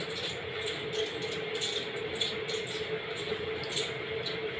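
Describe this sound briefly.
Close-miked eating of rice, dal and curry: a stream of small chewing and mouth clicks and smacks over a steady hum.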